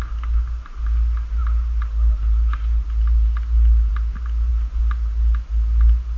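Wind buffeting the microphone on a moving chairlift chair: a low, uneven rumble that swells and drops, with scattered light clicks over it.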